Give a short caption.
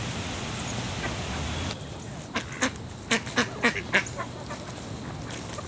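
A steady rushing hiss.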